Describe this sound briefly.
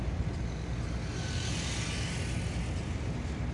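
Steady low road and engine rumble of a car driving, heard from inside the cabin.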